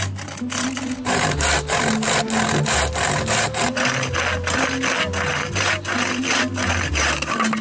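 Hand saw cutting through a log on a sawbuck, in quick back-and-forth strokes, each a short raspy rub of the teeth through wood, coming on harder about a second in.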